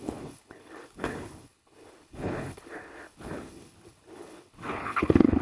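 A person breathing hard in soft gasps about once a second. From about five seconds in, a motorcycle engine comes in loudly, running with a steady pulse.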